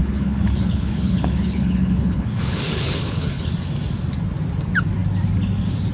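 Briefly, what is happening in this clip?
Outdoor forest ambience.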